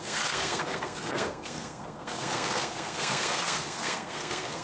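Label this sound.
laundry basket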